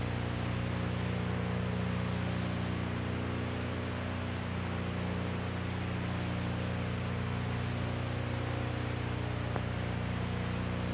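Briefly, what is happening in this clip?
Steady electrical mains hum with a low buzz and an even hiss, with no other sound: the noise floor of an old film soundtrack transfer.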